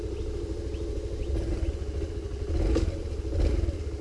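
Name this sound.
motorcycle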